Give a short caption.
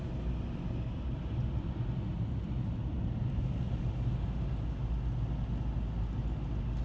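Car driving on a gravel road, heard from inside the cabin: a steady low rumble of the engine and the tyres on gravel.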